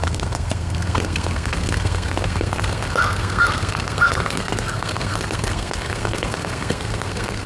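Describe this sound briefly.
Rain falling on a tent's rainfly.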